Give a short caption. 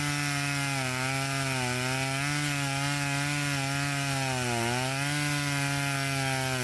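Stihl MS 192 T two-stroke top-handle chainsaw running at full throttle while cutting through a log. Its pitch sags and recovers again and again as the chain bites under load.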